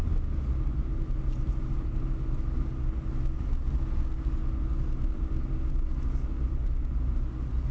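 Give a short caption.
Car engine and road rumble heard from inside a car moving slowly in traffic.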